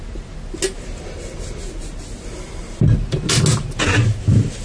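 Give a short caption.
A single sharp click.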